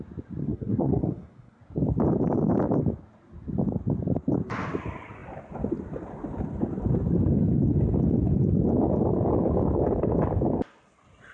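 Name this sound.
wind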